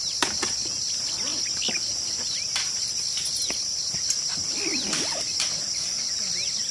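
Steady, high, finely pulsing insect chorus, with scattered short chirps over it and a few sharp clicks just under half a second in.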